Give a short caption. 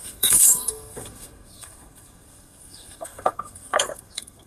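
Steel hand tools clinking and knocking against the clutch booster and its mounting under a truck.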